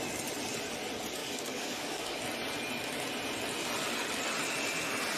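N-gauge model diesel railcar train running on the layout track: a steady rolling, motor-driven noise that grows louder as the train comes round the curve toward the microphone, with a faint whine over the last few seconds.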